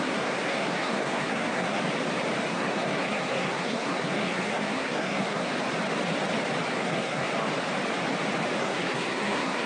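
Shallow river rapids rushing steadily over boulders, a constant whitewater noise.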